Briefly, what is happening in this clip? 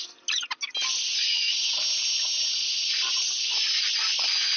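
Small metal lathe turning a round metal bar.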